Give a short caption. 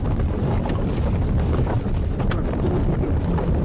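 Loud, steady rumble from a vehicle moving out of control, with wind buffeting the microphone and a few sharp knocks scattered through.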